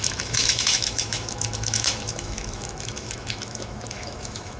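Crisp nori sheet of a rice onigiri crunching as it is bitten and chewed: a quick run of crackles over the first two seconds or so, then softer chewing.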